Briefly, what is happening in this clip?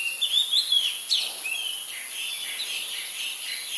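Oriental magpie robin singing: a run of varied, clear whistled phrases that change pitch quickly, in bursts with short pauses.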